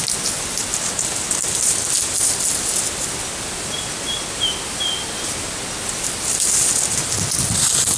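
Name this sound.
undergrowth rustling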